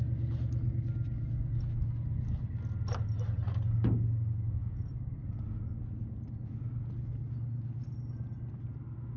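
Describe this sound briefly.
Metal clicks and rattles from a ratchet tie-down strap buckle and a van ladder rack as a strap is tightened, over the steady hum of an idling vehicle engine.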